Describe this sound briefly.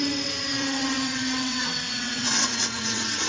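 Washing-machine motor, a brushed universal motor, running bare on the bench from the mains. After a click, its whine climbs quickly in pitch as it spins up to high speed and holds there.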